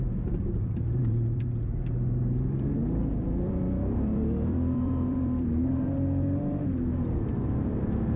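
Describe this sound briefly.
VR6 narrow-angle six-cylinder engine and exhaust of a Volkswagen Golf Mk2, heard from inside the cabin while driving.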